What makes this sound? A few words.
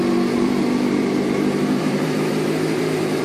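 motorcycle engine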